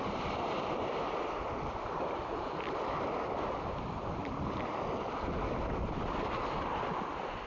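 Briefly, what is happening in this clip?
Small sea waves washing and lapping at the shore, with wind rumbling on the microphone.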